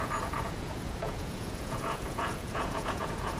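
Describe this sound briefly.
Graphite pencil scratching on paper in quick back-and-forth sketching strokes.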